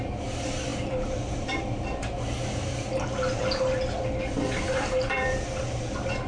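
A whisk stirring homemade barbecue sauce in a metal saucepan: soft sloshing and scraping, with a sharp metallic clink against the pot about two-thirds of the way through. A faint steady hum lies underneath.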